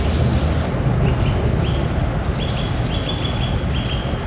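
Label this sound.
footsteps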